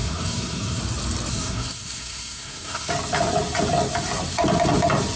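Sliced onions sweating over low heat in olive oil in a deep pan, with a gentle sizzle. From about two and a half seconds in, a spatula stirs and scrapes them around the pan, loudest near the end, and the sound then stops abruptly.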